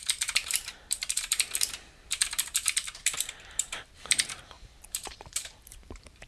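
Typing on a computer keyboard: quick runs of key clicks with short pauses between them, thinning to a few scattered taps near the end.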